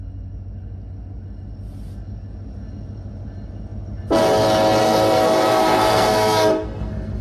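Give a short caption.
Nathan raised-letter K5LLA five-chime air horn on an EMD SD70ACe locomotive sounding a chord.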